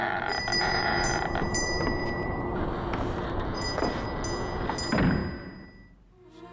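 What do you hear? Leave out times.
Layered sound-design effects.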